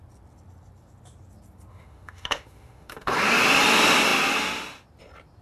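Food processor run in one short burst of about two seconds, the motor spinning up and winding down as it blends avocado salsa; a click comes a little before it.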